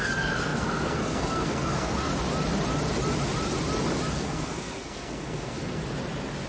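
Loud roaring wind of a tornado bearing down, as heard in a film sound mix, with a thin wavering whine above it. The roar eases about four and a half seconds in.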